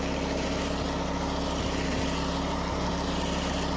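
Small petrol engine of a wing mower running steadily at a constant speed.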